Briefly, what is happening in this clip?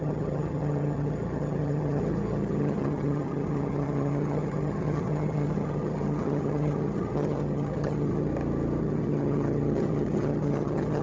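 Motorcycle engine running at a steady pitch under way.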